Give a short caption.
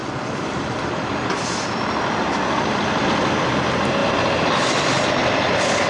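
Heavy semi-truck diesel engines running as the trucks pull loaded lowboy trailers past, with the engine pitch rising and falling. A few short, high hisses come later on.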